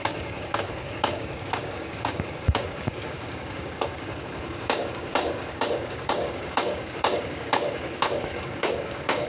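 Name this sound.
tailgate latch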